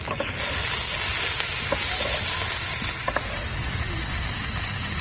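Shrimp and vegetables sizzling steadily in margarine and oil in a frying pan while being stirred, with a few light clicks of the utensil. The sizzle eases a little about three and a half seconds in.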